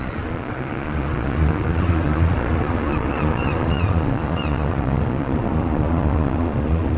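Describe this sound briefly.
Seaside ambience: wind buffeting the microphone over a steady wash of sea.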